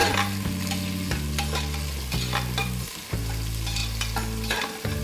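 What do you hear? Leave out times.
Sliced onions sizzling in hot ghee and oil in an aluminium pressure cooker while a spatula stirs them, scraping against the pot again and again.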